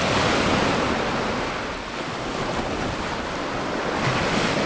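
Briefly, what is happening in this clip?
Small waves breaking and washing up a sandy lagoon beach.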